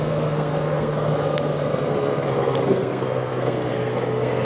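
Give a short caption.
The engine of a TV camera motorcycle following the cyclists, running steadily with a drone whose pitch wavers slightly.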